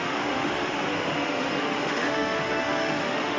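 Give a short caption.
Steady roar of a glassblowing hot shop: gas-fired glory holes and torches burning with ventilation fans running, an even, unbroken noise.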